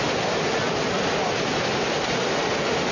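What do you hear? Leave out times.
Fast, turbulent muddy floodwater rushing past in a steady, loud roar of churning water.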